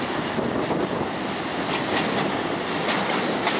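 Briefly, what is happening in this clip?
Long Island Rail Road M-3 electric multiple-unit train running through an elevated station without stopping.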